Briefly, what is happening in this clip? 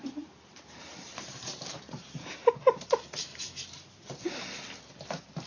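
A kitten's paws pattering on a wooden floor as it runs and pounces, in quick runs of light taps.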